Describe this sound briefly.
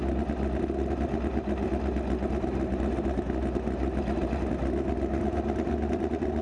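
Midget race car's engine running loud and fairly steady, heard from inside the open cockpit during a dirt-track race.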